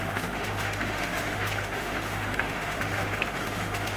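A pot of bitter gourd curry bubbling at a rolling boil, with a dense, steady patter of small bubble pops over a low steady hum. The watery gravy is being boiled down to reduce it.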